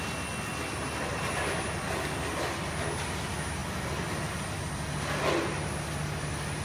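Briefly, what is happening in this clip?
Industrial tunnel baking oven running: a steady low hum under a rushing noise.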